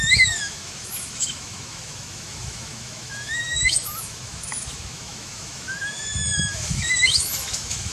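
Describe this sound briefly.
Infant long-tailed macaque calling over and over: short high coos, several sweeping sharply upward into squeals, the crying of a baby separated from its mother.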